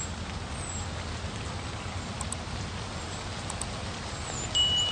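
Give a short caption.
Steady outdoor hiss with a low rumble beneath it, in the manner of rain, and a few short, high, falling chirps over the top.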